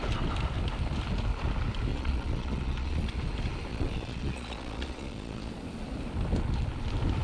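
Wind rushing over a rider-mounted camera microphone on a fast mountain-bike descent, with the tyres crunching over a rocky gravel trail and scattered knocks and rattles from the bike.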